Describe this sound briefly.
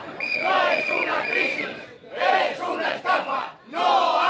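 A crowd of protesters shouting slogans together, phrase after phrase with short breaks between them.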